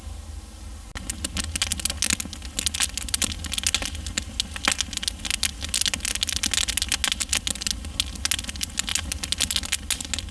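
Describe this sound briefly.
Wood campfire crackling, with many irregular sharp pops and cracks of varying loudness.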